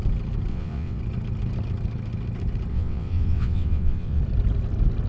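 Outboard motor running slowly on an inflatable boat: a steady low rumble.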